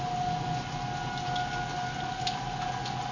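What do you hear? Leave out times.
Steady rain falling, with a low thunder rumble underneath.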